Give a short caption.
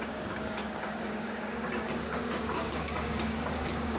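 JCB 205 tracked excavator's diesel engine running steadily while the machine digs soil.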